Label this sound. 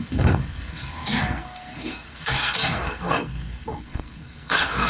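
spatula on wok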